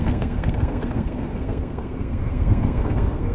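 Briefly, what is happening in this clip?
Mountain bike riding downhill on a dirt and gravel trail: steady wind noise buffeting the handlebar camera's microphone over the rumble and rattle of the tyres and bike on the rough surface.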